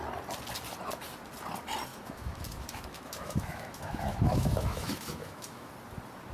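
Two dogs play-fighting on concrete: scuffling and claws clicking on the surface, then a burst of low play-growling about halfway through, the loudest part.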